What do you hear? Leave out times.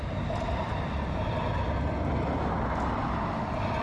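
Street traffic beside a tram line.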